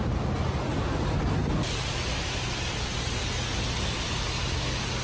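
Strong wind rumbling on the microphone. About one and a half seconds in, it gives way to a steady hiss of rain and traffic on a wet road.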